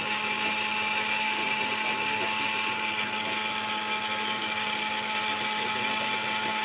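Sharp electric mixer grinder (mixie) running steadily, grinding green chillies and water into a paste. The motor gives an unbroken hum with a steady whine.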